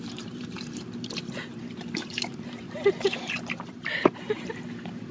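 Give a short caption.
Water splashing and dripping in a child's plastic water table as a baby paddles in it and a boxer dog drinks from it: many small, irregular splashes over a steady low hum.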